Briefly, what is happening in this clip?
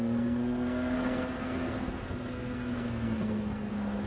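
Car engine heard from inside the cabin while the car is driven hard around a racetrack.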